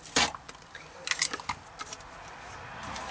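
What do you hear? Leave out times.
Ribbed plastic vacuum cleaner hose being cut with a utility knife and handled: scraping, rustling and small clicks.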